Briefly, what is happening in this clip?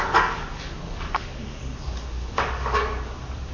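Knife chopping tender jackfruit into small pieces on a plastic cutting board: several short, sharp cuts coming in twos.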